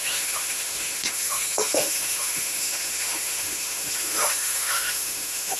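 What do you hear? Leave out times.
Fish heads frying in spice paste in an aluminium karai: a steady sizzle, with frequent scrapes and clinks of a spatula stirring against the pan.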